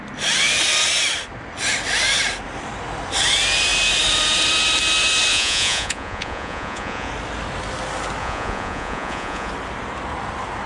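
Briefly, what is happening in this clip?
Stihl battery top-handle chainsaw running in bursts, its electric motor whining up in pitch at each trigger pull.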